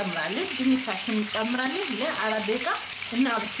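Chicken pieces frying in oil in a nonstick pan: a steady sizzling hiss, with a woman's voice speaking over it for most of the time.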